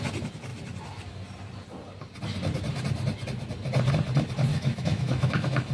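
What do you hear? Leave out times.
Coloured pencil rubbing and scratching on paper in quick repeated strokes as an area is shaded in.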